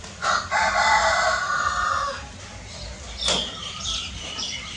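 A rooster crowing once, a long call of about two seconds starting about half a second in, followed by a few shorter, higher calls.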